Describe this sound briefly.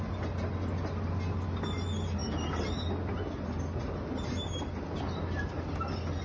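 Hitachi ZX200 excavator's diesel engine running steadily under load as the machine swings and works its boom.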